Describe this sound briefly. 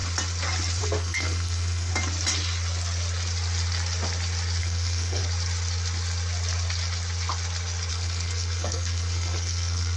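Chopped onion, tomato and green chillies sizzling in oil in a pan as they are stirred, with the utensil clicking against the pan now and then, over a steady low hum.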